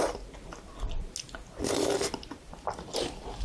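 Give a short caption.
Close-miked slurping of kongguksu noodles from a thick, icy cold soy-milk broth.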